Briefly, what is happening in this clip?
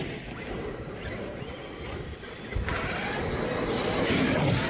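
Traxxas X-Maxx RC monster trucks driving on gravel: the electric motors whine up and down in about four loud swells as the trucks accelerate and slow, over the crunch of tyres on gravel.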